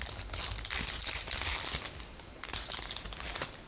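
Foil wrapper of a hockey card pack crinkling and crackling in quick bursts as it is opened and crumpled by hand. The crackling dies down shortly before the end.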